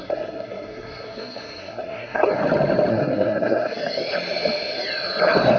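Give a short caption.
Underwater ambience picked up by a submerged camera.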